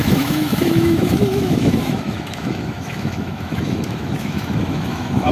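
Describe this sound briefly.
Small motorcycle engine running close by on a street, over a steady rumble of street noise, with voices.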